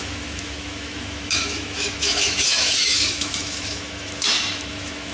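Kitchen utensil scraping and clinking against cookware over a steady low hum: a sharp clink about one and a half seconds in, a longer scrape around the middle, and another sharp clink near the end.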